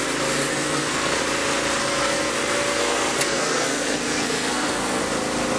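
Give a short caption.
Engine of a compressed earth block press running steadily throughout, its pitch dipping and recovering now and then.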